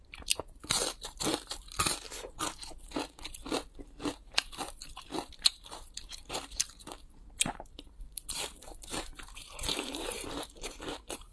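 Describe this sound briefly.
Crisp bites and crunchy chewing of a pan-fried zucchini and coriander pancake, close to the microphone: a steady run of crackling crunches.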